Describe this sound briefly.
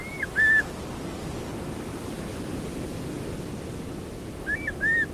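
A shorebird calling in short whistled notes, each rising and falling, in quick groups of two or three.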